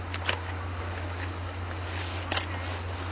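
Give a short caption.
Camera shutters firing.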